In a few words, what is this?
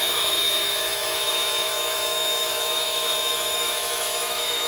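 radial arm saw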